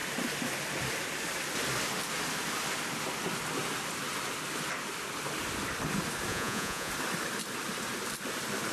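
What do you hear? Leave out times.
Steady rushing of a flowing river, with a few faint light clicks and taps from knife work close by.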